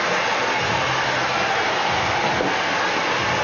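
Handheld hair dryer running steadily, blowing air onto hair as it is styled.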